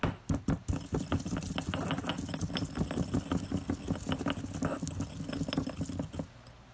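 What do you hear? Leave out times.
Stone pestle pounding garlic cloves with salt in a stone mortar.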